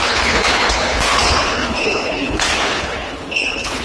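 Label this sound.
badminton rally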